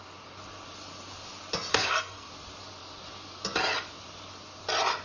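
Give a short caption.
Strips of pork schnitzel searing in hot fat in a black steel pan.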